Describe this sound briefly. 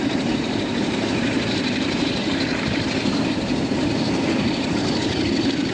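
Passenger train hauled by Class 47 diesel locomotives running along the line, heard from an open coach window: a steady rumble of wheels on rail and rushing air, with a thin high whine that rises slowly in pitch.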